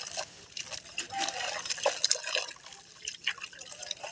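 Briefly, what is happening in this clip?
Dry lumps of red dirt crumbled by hand into a tub of water: an irregular run of gritty crunching and crackling, with grit trickling and small chunks splashing into the water.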